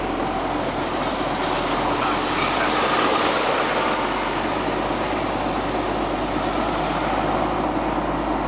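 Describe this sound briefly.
Tractor's diesel engine running steadily at road speed, heard from inside the cab as a continuous drone with a low hum.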